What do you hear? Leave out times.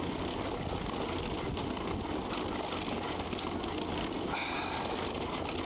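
Wooden slat mill turning steadily under a pit bull's trotting feet: a continuous clatter of the slats rolling.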